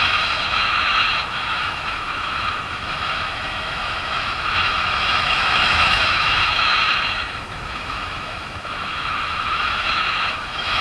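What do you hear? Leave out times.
Airflow and wind buffeting on a paraglider's camera in flight.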